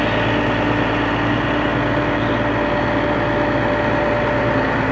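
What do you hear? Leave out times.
A Vögele Super 2500 asphalt paver's Deutz six-cylinder diesel engine running steadily at idle, a constant drone with several steady humming tones over it.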